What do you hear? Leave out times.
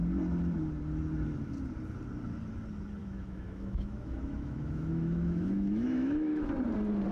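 High-performance car engines revving and accelerating, the pitch climbing and falling again and again.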